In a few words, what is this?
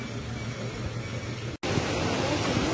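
floodwater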